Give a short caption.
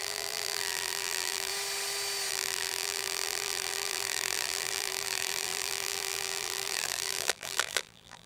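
Cordless drill with a twist bit boring into a wooden board.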